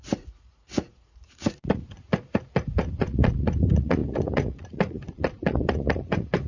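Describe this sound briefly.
Broad chef's knife chopping fresh herbs on a wooden cutting board.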